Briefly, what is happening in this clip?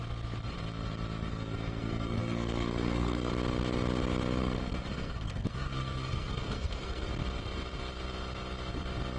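BMW F800GT's parallel-twin engine through an AC Schnitzer Stealth end silencer, heard from onboard under way.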